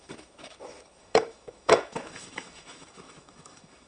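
Plastic jugs and tubs being set down and handled on a wooden workbench: a series of light knocks and clatters, with two loud knocks about half a second apart near one and a half seconds in.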